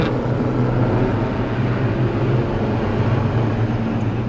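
Several street stock race cars' engines running steadily together at moderate revs as the pack circles the dirt oval.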